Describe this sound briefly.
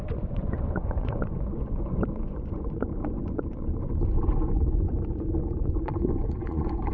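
Muffled underwater sound picked up by a camera lowered into shallow seawater: a steady low rumble with gurgling and scattered small clicks.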